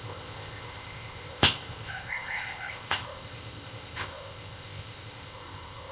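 Steady background hiss with three sharp clicks, the loudest about a second in and two weaker ones over the next few seconds, and a brief faint wavering call just after the first click.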